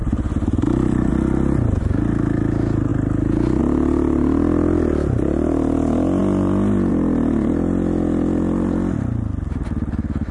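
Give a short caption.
KTM 450 dirt bike's single-cylinder four-stroke engine running under way.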